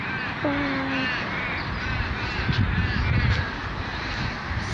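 Birds calling over and over in short arched chirps, with one flat, held lower call just under a second in. A low rumble swells around the middle.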